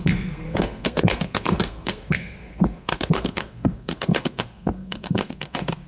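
Rapid, irregular sharp clicks and taps, several a second.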